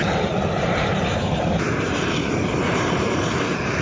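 Hand-held gas blowtorch burning steadily, its flame played against a charred cow hide.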